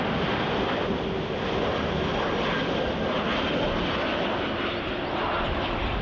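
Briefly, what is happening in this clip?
Airliner engines running loud and steady, with faint whining tones that sink slowly in pitch.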